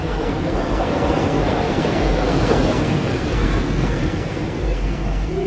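Small waves washing onto a sandy beach: a steady rush of surf with an uneven low rumble underneath.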